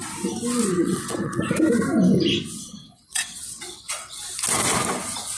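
A domestic pigeon cooing, a run of low, rolling coos over the first half. A sharp clatter follows about four and a half seconds in.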